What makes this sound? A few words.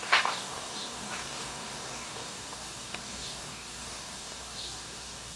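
plywood board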